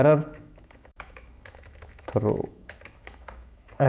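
Keystrokes on a computer keyboard: a few separate key clicks spread out as a short word of code is typed.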